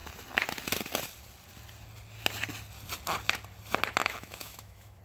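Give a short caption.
Bubble wrap being popped by a dog biting and pawing at it.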